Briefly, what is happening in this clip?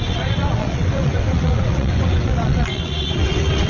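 Busy roadside ambience: steady road traffic noise with the chatter of people's voices around a street food stall.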